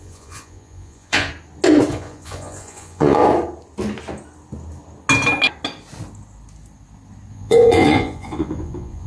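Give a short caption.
Kitchen crockery clatter: a series of separate clinks and knocks of ceramic and metal as a plate with a fork and a porcelain teapot and its kettle are handled and set on a gas stove.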